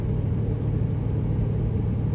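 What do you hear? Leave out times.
Peterbilt 379 with a straight-piped Detroit Series 60 inline-six diesel, running steadily at highway cruise with tyre and road noise, heard from inside the cab. It is an unbroken low drone that holds the same pitch and level throughout.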